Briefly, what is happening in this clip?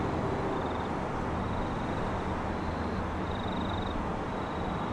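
Comeng suburban electric multiple unit pulling away, its low running hum and rail noise fading as it recedes. Faint high chirps come through a few times.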